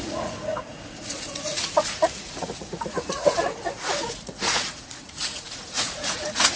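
Chickens clucking: many short, low calls scattered throughout, with brief rustling noises among them.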